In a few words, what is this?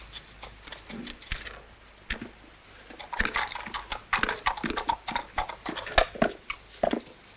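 footsteps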